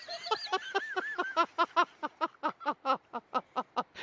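High-pitched laughter, hard and sustained: a squealing laugh at first, then a rapid run of short 'ha' bursts, about five a second.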